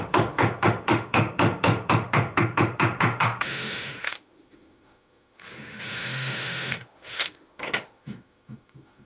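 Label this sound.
cordless drill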